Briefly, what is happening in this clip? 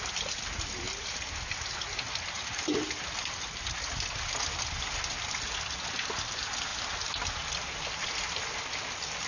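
Open wood fire crackling with scattered pops and clicks under a kettle.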